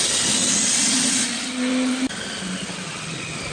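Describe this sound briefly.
Wood lathe running with a tool cutting the spinning wood, a steady noise with a faint whine that falls in pitch as it slows.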